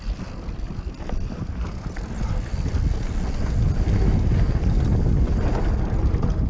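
Wind buffeting the mountain bike's camera microphone along with the rumble of the knobby tyres and bike over a dry dirt trail, louder from about two and a half seconds in.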